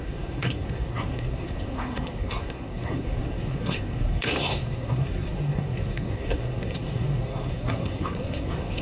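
Light, scattered taps and clicks of thin balsa sheeting being handled and pressed onto a model wing's framework, with a sharper click about half a second in and a brief scraping rustle about four and a half seconds in. A faint low hum runs underneath.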